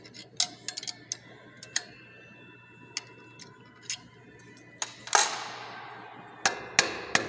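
Sharp metallic clicks and clinks of a small steel wrench working the nuts on a tamper switch's threaded-rod mounting bracket. About four and a half seconds in comes a louder metal clank that rings on for about a second, and then a quick run of sharp clinks near the end.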